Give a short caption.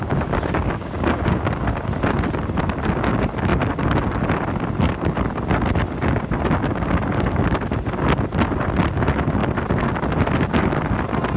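Steady rushing wind buffeting the microphone from a moving train's window, with the train's running noise underneath.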